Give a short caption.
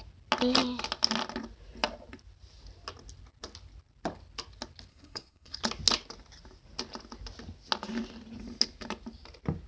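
Metal fidget spinners clicking and clacking against each other and on a wooden tabletop as they are stacked into a pile.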